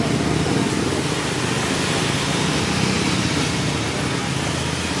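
Steady engine and road noise of a vehicle moving slowly through street traffic, with motorbikes and cars passing close by.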